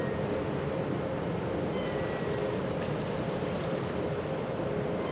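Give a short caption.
Steady low drone of a container ship's engines and machinery as it manoeuvres, with a steady hum running through it.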